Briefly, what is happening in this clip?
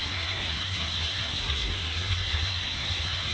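Steady wind rush and low rumble picked up by a camera mounted on the hood of a Nissan Z driven at speed, with no distinct revving standing out.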